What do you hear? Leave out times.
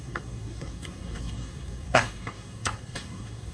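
Close-miked chewing of grilled pork belly: wet mouth clicks and smacks at irregular intervals over a low rumble.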